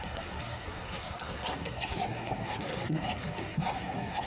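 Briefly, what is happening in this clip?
Large plastic faucet mounting nut being turned by hand on its threads under a bathroom sink, scraping and rubbing with scattered small clicks.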